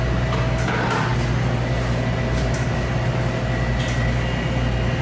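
Steady low machine hum, with a brief clatter about half a second in.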